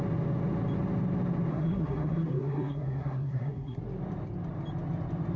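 Mercedes-Benz Actros truck's diesel engine running steadily with the power take-off engaged to drive the concrete pump, heard from inside the cab. It eases off slightly between about two and a half and four and a half seconds in, then comes back up.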